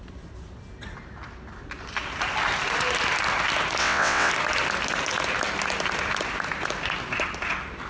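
Audience applauding, swelling about two seconds in and dying away near the end. Through the middle one pair of hands claps close by and loud, about four claps a second.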